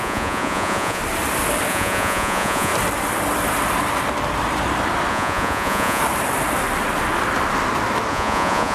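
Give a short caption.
Rushing water of a large waterfall and whitewater rapids: a loud, steady, even noise.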